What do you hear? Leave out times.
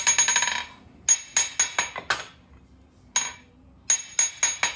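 Blacksmith's hand hammer, its face freshly ground and tuned, rebounding on the steel anvil face in several runs of rapid, ringing metallic taps separated by short pauses. This is a test of the hammer's balance and face after tuning.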